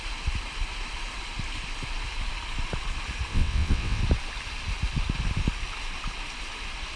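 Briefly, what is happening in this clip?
Small stream running steadily over stones, a constant rushing hiss.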